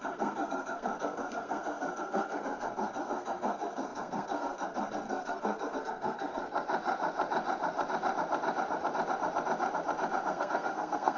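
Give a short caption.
Steam-locomotive sound from the ESU LokSound 5 XL sound decoder in a Gauge 1 model of the DR class 52, played through the model's loudspeaker as it runs under load with a coach.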